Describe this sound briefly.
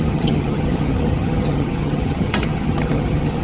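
Eating by hand: scattered short sharp clicks and crunches of crab shell being pulled apart and chewed, with fingers working rice on a plate, over a steady low hum with a faint constant tone.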